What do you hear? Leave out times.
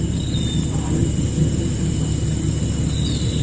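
Outdoor ambience: a steady low rumble with a faint, even insect hum above it.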